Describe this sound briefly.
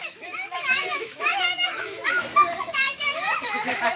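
A group of children shouting and calling out excitedly over one another, their high voices sliding up and down in pitch.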